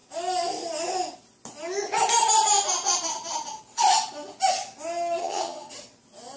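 Baby laughing in several short, high-pitched bouts.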